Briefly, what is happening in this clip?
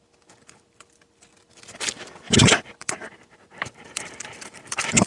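Brown paper protective film being peeled and torn off a laser-cut black acrylic panel.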